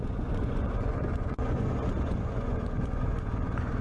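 Motorcycle engine running steadily at low speed, with a brief break in the sound about one and a half seconds in.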